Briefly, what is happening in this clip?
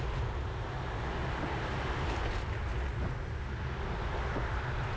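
Steady wind rush and road rumble on a bicycle-mounted camera while riding, mixed with the sound of motor traffic.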